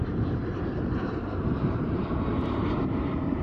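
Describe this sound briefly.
Distant jet airliner high overhead.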